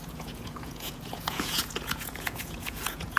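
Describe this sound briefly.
Golden retriever puppy licking ice cream out of a paper cup: quick, wet smacking and lapping clicks of tongue and mouth.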